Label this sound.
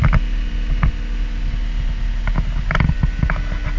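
person climbing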